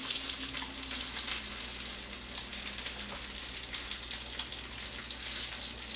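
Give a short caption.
Frozen king dumplings (wanggyoja) sizzling as they pan-fry, a steady crackling hiss, with a pot of noodles boiling alongside.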